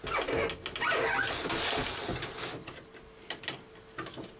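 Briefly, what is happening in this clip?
Hands working parts and cables into a steel Compaq ProLiant 3000 server chassis: rubbing and shuffling with scattered sharp clicks and knocks.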